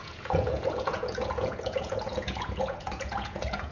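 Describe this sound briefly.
Urinal flushing.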